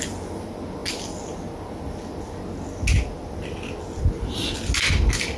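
Small toy vehicles being set down and pushed on a bedsheet: a handful of scattered, faint clicks and taps, the clearest about three and five seconds in, over quiet room tone.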